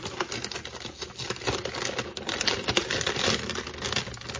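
Packaging being handled and opened: a rapid, irregular run of light clicks and crinkles.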